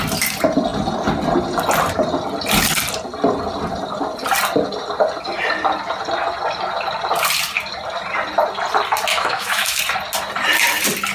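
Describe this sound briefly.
Scattered clicks and knocks.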